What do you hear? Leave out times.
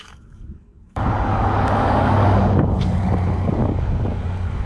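Light plastic clicks and rattles of a tackle box's lift-out trays being handled.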